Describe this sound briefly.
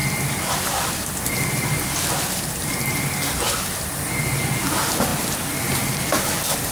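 Wet grated daikon radish being squeezed by hand in a metal mesh strainer and pressed onto a plate: soft squelches, drips and small sharp clicks.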